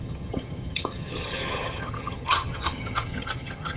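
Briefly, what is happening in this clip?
Close-up chewing of a dried, salted grasshopper.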